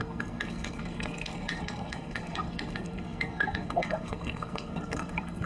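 Wine glugging out of a glass bottle into a wine glass, a fast run of gurgling pops, several a second, as the glass fills.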